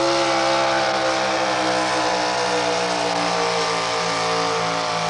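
Pulling truck's engine running hard at high revs under full load as it drags the pulling sled, cutting in abruptly and sinking slowly in pitch.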